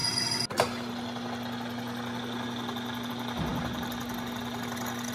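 Electric motor of a metalworking machine running steadily with a low hum. There is a sharp click about a second in.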